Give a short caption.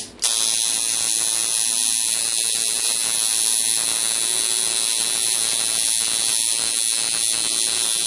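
Electric tattoo machine buzzing steadily while its needle works ink into skin.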